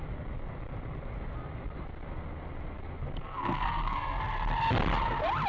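Steady road and wind noise inside a car at highway speed, then about three and a half seconds in tyres squeal hard in a skid as a car spins sideways across the road, the squeal wavering in pitch, with a sharp knock in the middle of it.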